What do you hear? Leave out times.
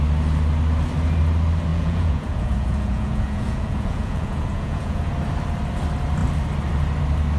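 Scania N94UD double-decker bus's five-cylinder diesel engine running hard under load, heard from inside the upper deck, with a faint rising whine from the drivetrain.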